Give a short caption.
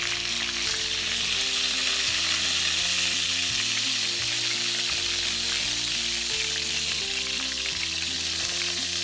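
Chicken thighs and pan juices sizzling in a hot nonstick frying pan.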